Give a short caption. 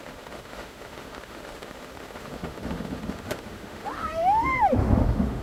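Heavy rain falling steadily.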